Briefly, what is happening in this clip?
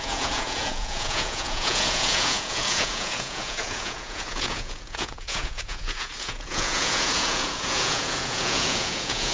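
Snow crunching underfoot and the runners of a wooden transport sled scraping over snow as the sled is dragged by hand, in long noisy swells with two short lulls.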